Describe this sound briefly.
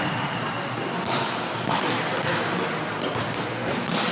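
Volleyball impacts: about eight sharp, irregularly spaced hits of a ball on a hard gym court floor and on a player's arms, each echoing in a large hall.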